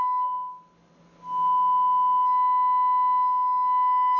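A steady sine-wave test tone played through a speaker by a Marantz 2215B receiver's power amplifier, carrying a buzz of distortion. It stops under a second in and resumes about half a second later. The buzz shows the amplifier still has a fault, of unknown cause, after one substituted KSC2690 transistor was replaced with the original 2SC1384.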